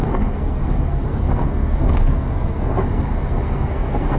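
A car driving through heavy rain on a flooded road, heard from inside the cabin: steady low road and tyre noise with water spray and scattered knocks, the loudest about two seconds in.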